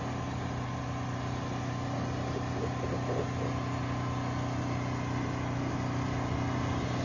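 Small engine running steadily at a constant speed, with the hiss of a pressure-washer spray rinsing a car.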